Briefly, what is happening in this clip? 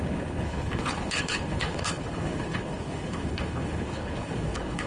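Small, irregular metallic clicks and ticks of a screwdriver backing screws out of a cooling fan mounted on a heatsink.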